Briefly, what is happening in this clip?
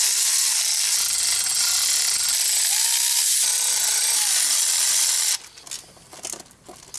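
Loose metal clinks and knocks of hand work in an engine bay while a cast exhaust header is being fitted.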